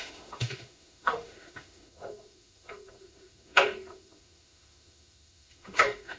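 Scattered small metal clicks and taps from hydraulic hose fittings being screwed into the ports of a lift's hydraulic pump unit, with two sharper, louder clicks that ring briefly, about three and a half and five and a half seconds in.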